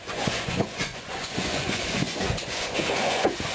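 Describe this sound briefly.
A caver scraping and rubbing through a corrugated metal culvert pipe, clothing and boots dragging on the metal and the ladder rungs, with scattered small knocks.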